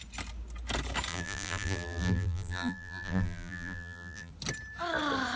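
A car's warning chime beeping, about four steady high beeps each under a second long, with keys jangling and door clicks as the car is got out of. A low rumble stops about halfway through.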